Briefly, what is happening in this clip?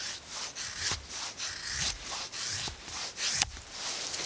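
Knife blade shaving curls down a wooden stick, making a feather stick.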